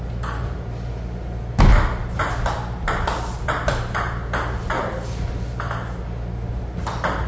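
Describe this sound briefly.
Table tennis rally.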